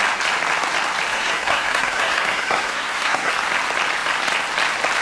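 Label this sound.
audience applause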